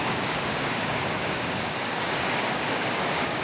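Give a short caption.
Wide river waterfall and rapids: a dense, steady rush of white water pouring over rock ledges.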